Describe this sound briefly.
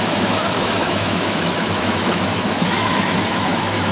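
Swimming-pool water noise: a steady rush of splashing and churning water, with a faint low hum beneath it.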